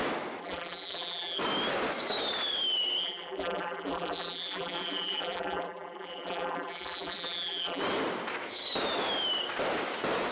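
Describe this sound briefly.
Fireworks display going off continuously: a quick succession of whistling fireworks, each a short whistle falling in pitch, over steady crackling and bangs.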